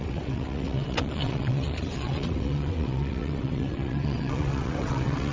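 Steady low hum of a supermarket's refrigerated display case and store ambience, with a few light clicks and taps between a half and two and a half seconds in as an egg carton is handled and taken off the shelf.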